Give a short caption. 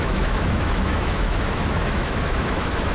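Thunderstorm.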